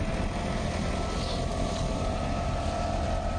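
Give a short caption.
Farmtrac tractor's diesel engine running steadily under load while pulling a mouldboard plough through the soil.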